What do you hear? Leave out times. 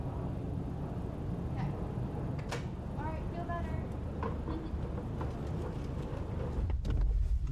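Steady rumble of idling cars and traffic, with indistinct voices now and then.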